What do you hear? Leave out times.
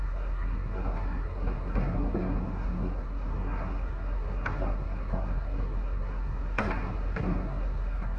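Steady low hum with a few sharp metal clanks.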